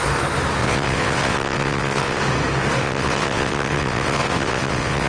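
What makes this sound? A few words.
car engine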